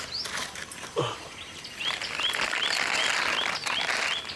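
Water poured from a steel pot splashing over a hand onto leaf plates, starting about halfway in, while a bird chirps over and over. A couple of sharp clicks come before the pouring.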